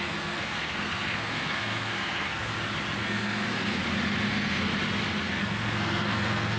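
Diesel locomotives of a CSX freight train approaching slowly at a distance: a steady low engine hum that grows louder from about three and a half seconds in.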